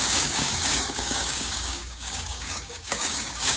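Plastic bags and packaging rustling steadily as items are dug out and handled, with a few sharper crinkles.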